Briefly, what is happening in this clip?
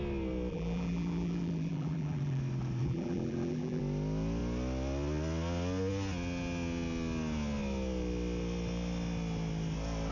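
Onboard sound of a 2018 Yamaha YZF-R1's 998 cc inline-four engine lapping a circuit. The pitch climbs hard under acceleration and falls away on braking, several times over, with a few abrupt steps in pitch at gear changes.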